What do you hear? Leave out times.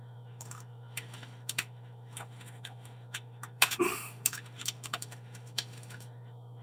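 Typing on a computer keyboard: a few scattered keystrokes.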